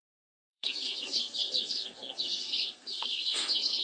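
Many small birds chirping in a rapid, continuous chatter, faint. It starts just under a second in.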